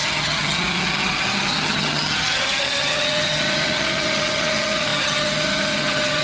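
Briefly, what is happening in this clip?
Traxxas Maxx RC monster truck's brushless electric motor and drivetrain whining, wheels spinning free in the air at full throttle with the power capped low by the Traxxas Link acceleration setting.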